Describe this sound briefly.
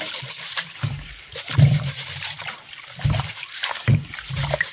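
Hands swishing and rubbing rice in water in a metal basin to wash it, with irregular splashing and trickling.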